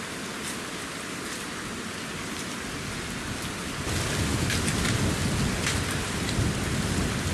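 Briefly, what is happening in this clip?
Steady rushing noise with no clear pattern.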